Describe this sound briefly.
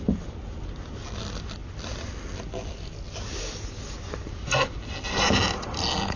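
Close handling noises at a car's fuel filler door: a few faint clicks.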